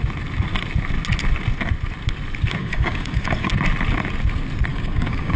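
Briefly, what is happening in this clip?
Mountain bike rolling over a rocky gravel trail: a steady low rumble from the tyres on the stones.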